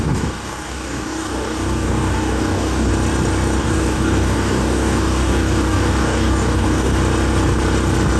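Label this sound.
ATV engine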